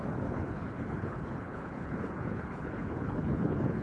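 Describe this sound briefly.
Steady rushing noise of water and wind around a canoe moving across open lake water, swelling a little now and then.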